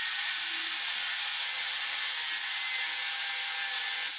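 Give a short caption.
Angle grinder's disc cutting into metal.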